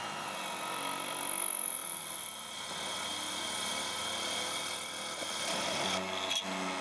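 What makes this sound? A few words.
drill press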